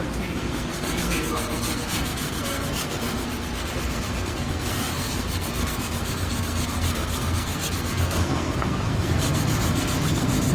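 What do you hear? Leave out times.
Fret ends along the edge of an electric guitar's neck being hand-sanded with 400-grit sandpaper to round them over.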